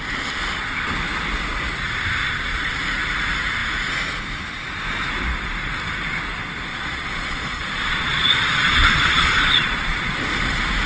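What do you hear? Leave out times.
Snowboard sliding and turning on groomed snow.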